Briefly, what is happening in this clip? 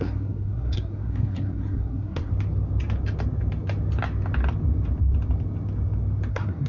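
Irregular clicks and taps of hard plastic being handled: a PVC figure being fitted onto and turned on its clear plastic base, over a steady low hum.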